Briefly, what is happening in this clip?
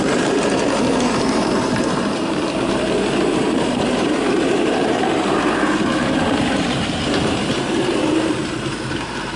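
Hornby Dublo 00 gauge model train running on the layout: the locomotive's motor whirring and the wheels clattering over the track.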